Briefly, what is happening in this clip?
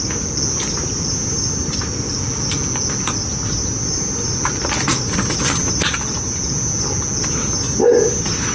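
Crickets chirping as a steady high trill, with a few faint taps and rustles from a nylon cast net being picked over by hand.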